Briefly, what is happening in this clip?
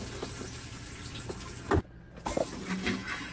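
Dometic 320 RV toilet flushed by pressing its foot pedal by hand.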